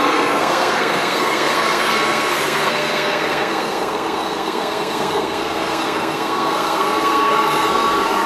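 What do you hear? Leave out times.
Single JetCat turbine of a large radio-controlled CH-53 Super Stallion model helicopter running with a steady high whine over the rotor noise.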